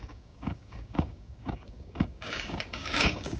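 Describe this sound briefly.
A sheep chewing close up.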